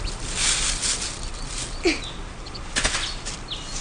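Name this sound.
rustling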